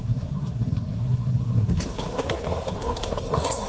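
A pot of fava simmering, the thick pulse mixture bubbling and popping softly. The bubbling gets a little fuller about halfway through.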